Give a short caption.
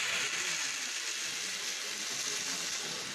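Milk being poured into a hot iron kadhai of rice fried in ghee, hissing and sizzling as it hits the hot pan. The sizzle slowly dies down.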